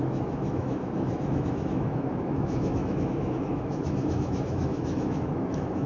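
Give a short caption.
Crayon rubbing on paper in steady, quick colouring strokes as a shape is filled in.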